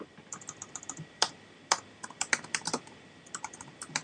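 Typing on a computer keyboard: a quick, uneven run of faint keystrokes, a few struck harder than the rest.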